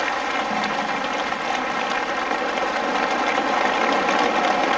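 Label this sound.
applause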